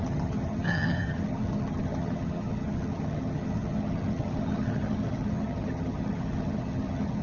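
Steady electrical hum and room noise, with a few faint clicks in the first couple of seconds.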